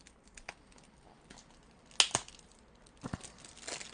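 Plastic shrink-wrap being picked at and torn off a disc case: scattered small crackles, two sharp cracks about two seconds in, then crinkling near the end.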